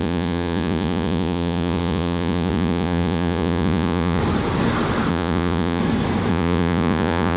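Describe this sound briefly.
PAZ 320414-05 bus under way, heard from inside the passenger cabin: a steady engine drone with road and rattle noise.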